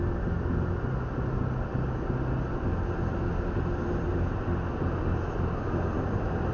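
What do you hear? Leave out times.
Steady road and engine rumble inside a Mercedes car's cabin at motorway speed, with a few faint ticks.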